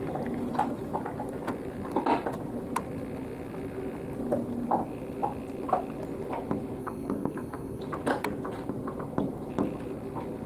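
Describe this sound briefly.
Irregular small clicks and taps over a steady low hum.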